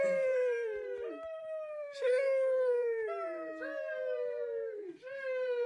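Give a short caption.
The 'sheesh' meme exclamation repeated over and over.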